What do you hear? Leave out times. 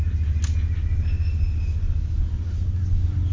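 Steady low rumble throughout.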